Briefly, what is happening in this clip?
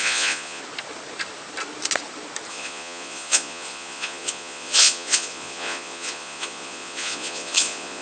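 Sharp snaps and knocks of dry sticks and branches being handled and broken, a dozen or so at irregular intervals.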